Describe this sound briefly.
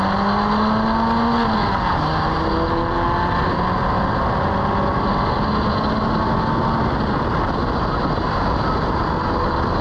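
Locost club racing car's engine at racing speed, heard from the open cockpit with steady wind and road rush.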